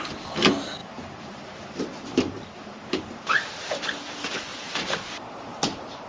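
Light handling noises from fitting LED light bars to a truck camper shell's carpeted ceiling: scattered soft knocks, clicks and rustles, with a short squeak about three and a half seconds in.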